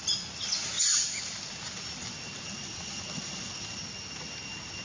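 Macaque squealing: a brief shrill squeal about a second in, after a fainter one, then only a faint steady high whine in the background.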